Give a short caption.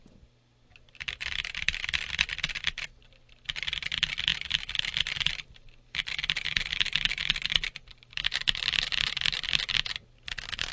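Typing on a stock Monsgeek M1 mechanical keyboard with Gazzew U4T tactile switches.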